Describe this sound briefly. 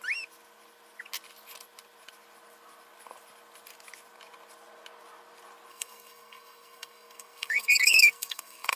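A white fabric marking pen squeaking as it is drawn in short strokes across black cloth. The strokes come in three runs of quick squeaks, with quiet stretches between them.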